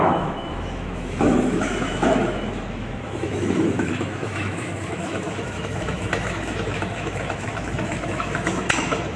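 Wire balloon whisk beating butter and sugar in a stainless steel bowl, the wires scraping and clicking against the steel, with many quick ticks in the second half. This is the creaming of butter and sugar into a pale cream.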